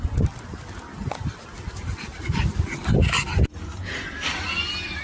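A few dull thumps, the loudest a little past the middle, then a puppy whining briefly in short rising and falling cries.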